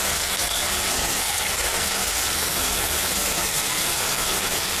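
Mustard-paste masala frying in hot oil in a pan, with a steady sizzle and fine crackling. The oil has separated and risen above the spice paste, the sign that the masala is fully fried.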